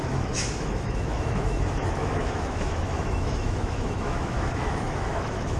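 Steady low rumble of London Underground station ambience in a tiled stair and passage, with one brief hiss about half a second in.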